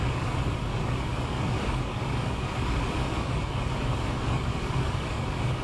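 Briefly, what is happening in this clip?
G-Power BMW M5 Hurricane RS with its twin-supercharged S85 V10, heard from inside the cabin under sustained full acceleration in top gear at very high speed, about 290 to 355 km/h. A steady deep drone of engine mixed with wind and tyre noise.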